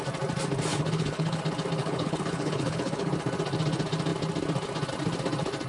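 CNY E900 computerized embroidery machine stitching a design: a fast, steady needle rhythm over the hum of its motor, with two short ticks about half a second in.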